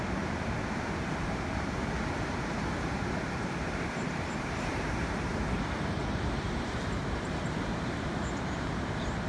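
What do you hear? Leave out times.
Ocean waves breaking on a rocky shore, a steady rush of surf with no breaks.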